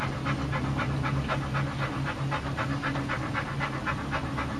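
Quick, even panting, about five breaths a second, over a steady low hum inside a moving cable-car gondola.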